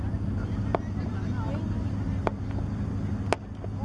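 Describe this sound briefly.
A steady low, engine-like hum with a faint mechanical drone runs throughout.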